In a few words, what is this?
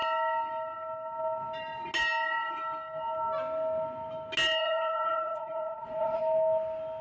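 temple bell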